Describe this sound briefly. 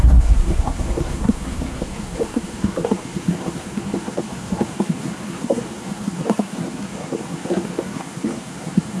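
Muffled underwater sound through a GoPro's waterproof housing, submerged over seagrass.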